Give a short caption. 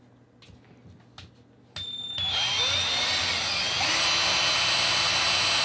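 Cordless drill motor running with its bit pressed onto a stripped tri-point screw.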